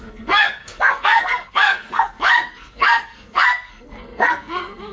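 A dog barking over and over: about ten sharp barks, roughly half a second apart.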